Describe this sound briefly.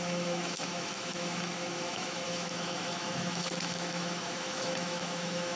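Pages of a hardcover photobook turned by hand: soft paper rustling with a few sharp page snaps and taps.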